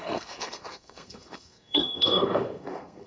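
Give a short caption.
Small rocks clinking against a glass jar.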